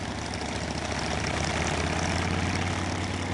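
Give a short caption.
Motorcycle engine running steadily while riding, a low drone under a broad rushing noise of wind and road.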